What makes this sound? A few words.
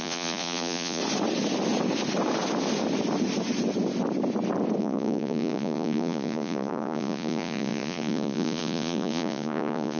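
waves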